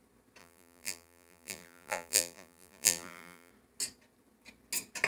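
Scattered light clicks and taps from a stainless steel pot, unevenly spaced, as cooked rice is mixed in it by hand, with a brief soft rustle of the rice a little past the middle.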